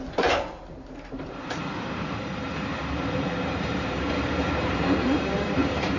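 A sharp clunk, then an electric train pulling away: a steady running hum with wheels on the rails, growing gradually louder as it picks up speed.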